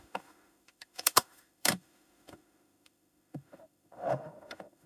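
Sharp plastic clicks and taps from ink pad cases and a clear acrylic stamp block being handled and set down while a stamp is inked and pressed onto card, a few in the first two seconds and a quick cluster near the end.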